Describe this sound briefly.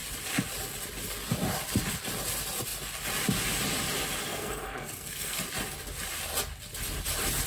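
A soap-soaked grout sponge squeezed and kneaded by hand in thick dish-soap foam: continuous wet squelching and crackling of suds.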